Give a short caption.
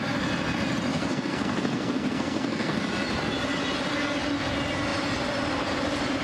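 Freight cars loaded with truck trailers rolling past at speed: a loud, steady rumble and clatter of steel wheels on rail, with a constant hum under it.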